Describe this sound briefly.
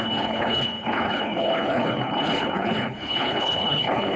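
Tecsun S-2000 shortwave receiver tuned to a weak tropical-band station on 4865 kHz, its audio mostly static hiss that rises and falls. A steady high whistle runs through it: the beat against the neighbouring station on 4862 kHz, 3 kHz away.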